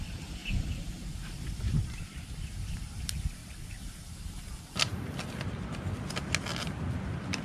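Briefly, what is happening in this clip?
Hands working twine around the bamboo slats of a crab trap: scattered small clicks and rustles of the wood and string over a steady low rumble.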